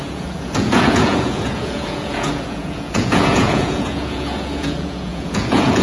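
Steel tile roll forming machine running with a steady hum. Three times, about two and a half seconds apart, comes a sudden rushing surge with a sliding, clunking quality as the line cycles.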